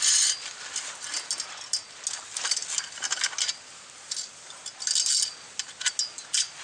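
Metal tripod grill poles and fittings clicking, clinking and scraping as a tight ring is worked onto a pole: a scattered run of sharp clicks with a few longer scrapes.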